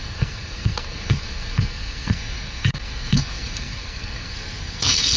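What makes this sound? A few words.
knocking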